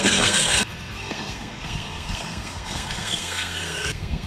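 Radio-controlled scale crawler truck's electric motor and gearing whining, rising and falling with the throttle as it climbs a dirt pile, with a loud rush of noise for the first second.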